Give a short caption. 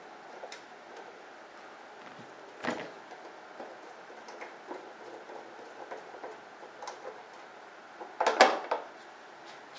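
Scattered light clicks and small knocks of hands and a tool working the fasteners of a Harley-Davidson V-Rod's front side cover, over a faint steady hiss.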